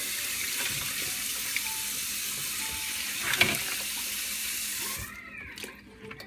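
Kitchen faucet running into a stainless steel sink, water splashing over a watermelon, with a single knock about three and a half seconds in. The running water stops a little after five seconds, leaving a few faint knocks.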